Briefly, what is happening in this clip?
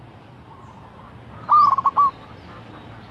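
Zebra dove (perkutut) cooing in a steady, regular rhythm.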